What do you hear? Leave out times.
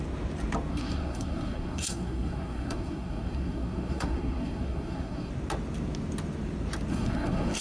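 Handheld flint lighter being struck.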